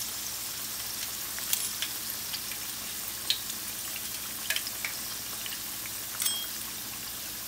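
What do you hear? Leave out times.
Chicken keema pakoras deep-frying in a pan of oil: a faint, steady sizzle with scattered small pops and clicks.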